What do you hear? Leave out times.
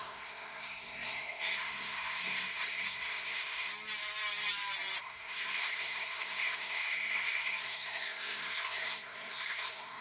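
Cordless rotary tool with a small sanding drum running at a steady whine, sanding the enamel off the ends of enamelled copper wire on a toroid winding.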